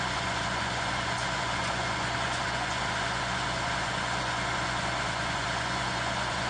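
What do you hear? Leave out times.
John Deere 3350 tractor engine running at a steady speed, driving a PTO-powered forage chopper, with an even, unbroken drone.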